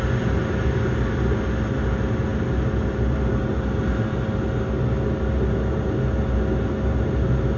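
Steady drone of a Bombardier Dash 8 Q400's Pratt & Whitney PW150A turboprop engines and propellers, heard inside the passenger cabin, with a steady hum running through it.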